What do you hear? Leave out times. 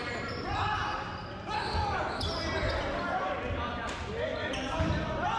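Dodgeball play in an echoing gymnasium: dodgeballs repeatedly thudding and bouncing on the hardwood floor, under continuous shouting and calling from the players.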